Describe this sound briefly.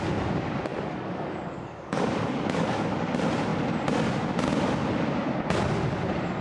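Daytime aerial fireworks: a dense barrage of bangs from shells bursting overhead, going almost without pause.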